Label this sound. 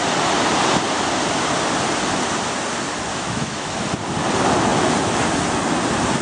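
ocean waves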